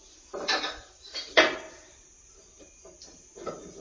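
A handful of sharp clinks and knocks, four of them in the first two seconds and fainter ones near the end, each with a short ringing tail, over a steady high whine.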